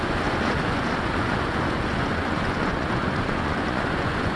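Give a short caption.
Steady rush of wind over the onboard camera of a Bixler 3 foam RC plane in flight, an even noise with no clear motor pitch.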